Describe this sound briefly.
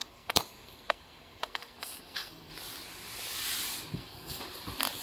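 Cloth rustling on a bed.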